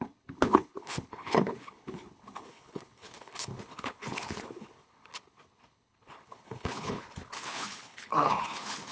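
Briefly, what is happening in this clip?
A parcel being opened and unpacked by hand: irregular rustling, crinkling and tearing of packaging, with a few sharp clicks and knocks.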